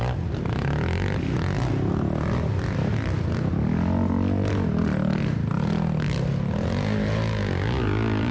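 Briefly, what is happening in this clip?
Racing ATV engines revving up and down as several quads pass in turn, the pitch rising and falling with the throttle.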